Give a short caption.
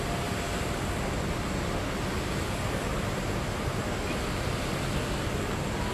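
Steady outdoor rumble and hiss with no distinct events.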